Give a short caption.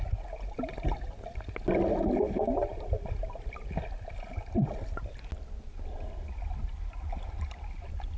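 Lake water sloshing and gurgling around a camera held at the surface and dipped under water, over a steady low rumble.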